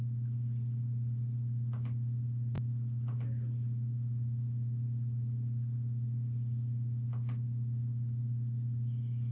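A steady low electrical hum, one deep tone with a fainter higher one above it, with a few faint clicks.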